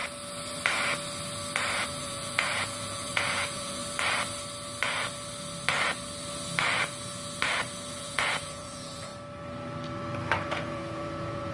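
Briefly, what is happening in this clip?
TIG welding arc from a MultiPro TIG 200A-SA inverter welder set near 128 amps, argon-shielded on stainless steel.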